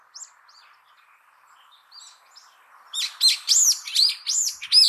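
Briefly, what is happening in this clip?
Brown-eared bulbul giving its loud, shrill "hiyo-hiyo" contact calls.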